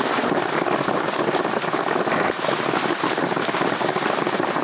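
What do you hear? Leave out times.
Heavy rain falling steadily on a camp tarp: a dense, even crackle of countless drops.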